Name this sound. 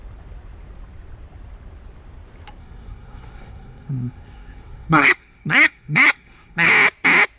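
duck call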